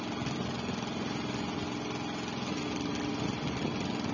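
A small engine running steadily, an even hum that does not change.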